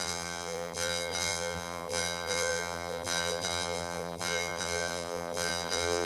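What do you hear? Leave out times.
A level-crossing warning bell (the classic mechanical bell of AŽD 71 crossing signals) ringing in a steady run of repeated strikes.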